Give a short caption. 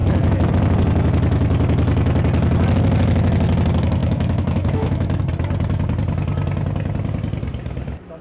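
Harley-Davidson motorcycle's V-twin engine running loud, with a rapid, even pulsing exhaust beat.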